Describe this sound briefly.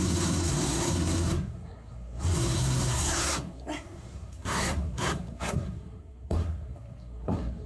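Cordless drill driving self-tapping roofing screws into a corrugated metal roof panel.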